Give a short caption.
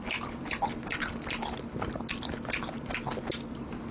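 A person chewing spicy fried chicken.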